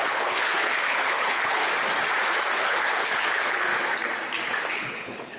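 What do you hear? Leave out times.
Audience applauding in a hall.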